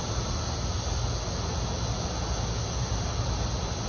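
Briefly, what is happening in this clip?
Outdoor garden ambience: a steady, faint chirring of insects over a low, uneven rumble.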